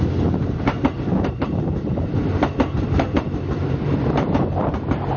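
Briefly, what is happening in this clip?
Twilight Express Mizukaze (JR West 87 series) passing close at a steady, unhurried speed. Its wheels click repeatedly over the rail joints as carriage after carriage goes by, over a steady low drone.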